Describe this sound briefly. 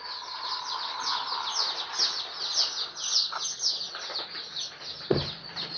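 A brood of young domestic chicks peeping without pause.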